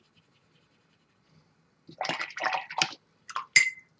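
Paintbrush swished and stirred in a glass jar of rinse water for about a second, starting about halfway in, followed near the end by a few short taps, one with a brief ring like the brush knocking on the glass.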